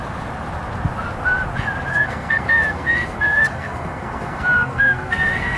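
A person whistling a tune: a run of short notes stepping up and down, then a longer note that rises near the end.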